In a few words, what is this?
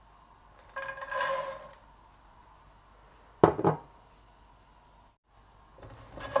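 pan stirring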